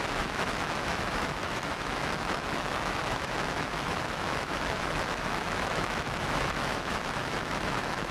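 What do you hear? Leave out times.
Heavy rain falling steadily, an even, unbroken hiss of rain.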